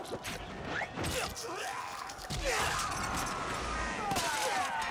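Battle din: men shouting and yelling, with repeated sharp clashes and thuds of fighting.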